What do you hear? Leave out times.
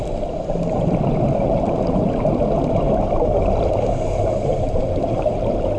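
Steady muffled underwater gurgling and rumble, with bubbles from the scuba divers' exhaled air.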